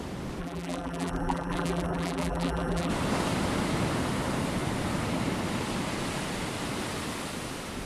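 Ocean waves washing in, a steady rushing noise that swells slightly about one and a half seconds in.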